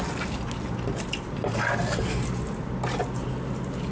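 Wooden spoon scraping and knocking against a large wooden bowl as it moves through mixed bibimbap rice, a few short scrapes with the loudest just under two seconds in.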